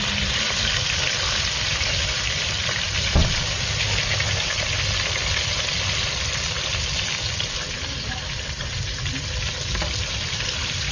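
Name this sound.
frying fish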